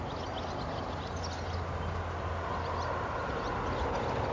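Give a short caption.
Series 87 Twilight Express Mizukaze diesel train approaching: a steady low engine drone.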